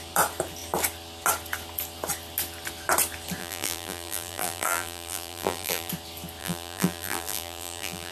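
Metal spoon stirring and scraping a wet mashed-eggplant and egg mixture in a stainless steel bowl, with irregular clinks and taps of the spoon on the bowl, a couple to a few a second, stopping near the end.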